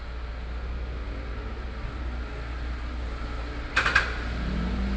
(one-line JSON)
{"title": "Linsen N. Rd., Taipei City - walking on the Road", "date": "2014-04-03 11:09:00", "description": "walking on the Road, Construction Sound, Traffic Sound, Walking towards the north direction", "latitude": "25.05", "longitude": "121.52", "altitude": "18", "timezone": "Asia/Taipei"}